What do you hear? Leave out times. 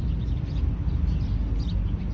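Outdoor ambience: a steady low rumble with many short, high bird chirps scattered throughout.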